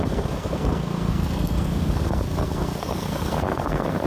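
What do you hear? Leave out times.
Motorcycle engine running at road speed, with heavy, gusting wind noise on the phone's microphone.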